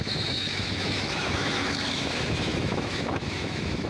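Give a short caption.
Strong wind buffeting the microphone: a steady, unbroken rumble of wind noise over choppy harbour water.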